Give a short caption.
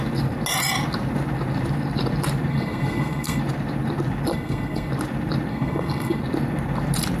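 Metal cutlery scraping and clinking against a plate in a few short bursts.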